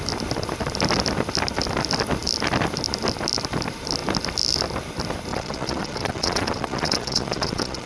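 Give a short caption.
Wind rushing over the microphone of a camera on a road bicycle ridden fast, with tyre noise on asphalt underneath; the wind rises and falls in gusts.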